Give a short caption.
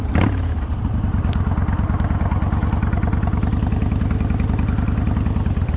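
Kawasaki Vulcan 1500 Classic's V-twin engine running at low road speed, a fast even beat picked up close by a helmet-mounted microphone.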